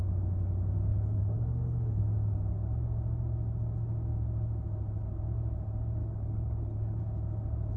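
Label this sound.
car engine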